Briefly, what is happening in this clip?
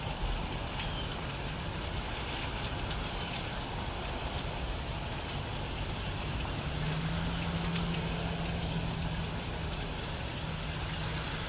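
Steady light rain falling on grass and pavement: an even hiss with the fine patter of drops.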